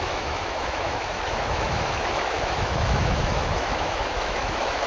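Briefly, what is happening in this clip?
Shallow, fast-flowing river water rushing steadily over stones, with wind gusting on the microphone as a low rumble that comes and goes.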